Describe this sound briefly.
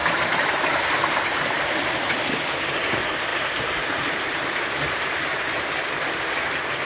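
Running water of a mountain stream, a steady rush without pauses.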